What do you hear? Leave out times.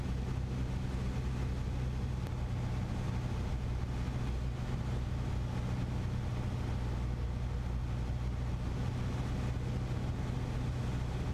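Single-engine Piper PA28-161 Warrior's four-cylinder Lycoming engine and propeller droning steadily, heard inside the cabin on final approach.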